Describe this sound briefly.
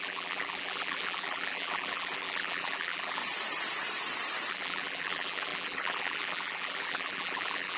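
Small waterfall: thin streams of water falling over a rock ledge and splashing onto rock below, a steady, unbroken rush of water.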